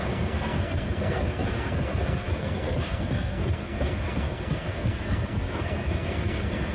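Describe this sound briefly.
BNSF coal train cars rolling past with a steady rumble and wheels clacking over the rail joints.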